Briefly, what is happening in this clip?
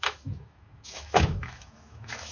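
A few handling knocks.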